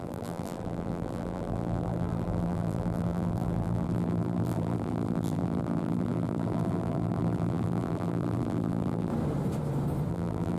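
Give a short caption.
MAN D2066 inline-six diesel and ZF EcoLife six-speed automatic gearbox heard from inside the bus cabin as the bus drives. The engine note shifts pitch in steps, with a few rising whines, and there are occasional light rattles.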